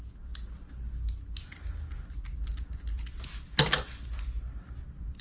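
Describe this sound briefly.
Irregular small clicks and clatter of a precision screwdriver, its bits and plastic bit case being handled against a plastic phone mount.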